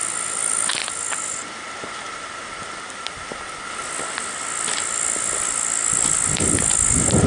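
Meadow insects stridulating in a high, hissing buzz that runs for about two seconds, stops, then starts again about halfway through, with a few sharp clicks scattered over it. Low rustling noise builds near the end.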